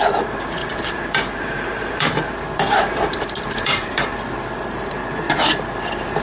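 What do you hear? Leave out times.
A spoon scraping cooked chicken livers out of a nonstick frying pan into a glass blender jug.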